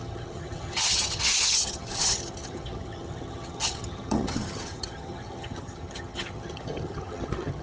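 Handling noise from a paper cup noodle cup: a few short rustles and scrapes about half a second in, then a sharp click and a dull knock, over a faint steady hum.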